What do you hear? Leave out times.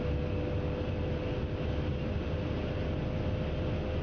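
Porsche 997 Carrera S's flat-six engine and road noise heard from inside the cabin while lapping the track under steady throttle.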